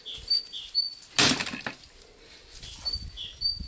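An axe strikes a piece of firewood once with a sharp crack about one and a half seconds in, splitting it, followed by softer knocks of split wood being handled. A small bird chirps in short repeated notes in the background.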